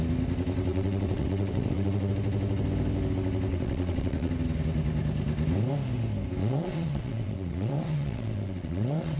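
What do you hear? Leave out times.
Honda CBR600 race bike's inline-four engine idling through a carbon-fibre silencer, with quick throttle blips.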